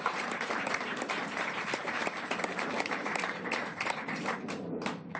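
A crowd applauding, dense clapping that thins out to a few scattered claps near the end.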